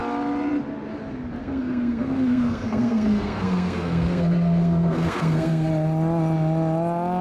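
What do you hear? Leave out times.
Historic racing car engines at full throttle as the cars pass and accelerate, in several edited clips.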